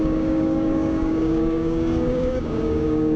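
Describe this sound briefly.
Sport motorcycle engine heard from the rider's seat while riding along, with wind and road noise.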